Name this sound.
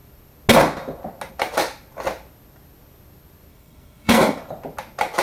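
Nerf blaster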